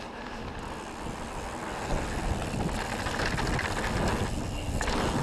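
Wind buffeting the camera microphone while a mountain bike's tyres roll over a dirt and gravel trail on a descent, with a short burst of noise about four and a half seconds in.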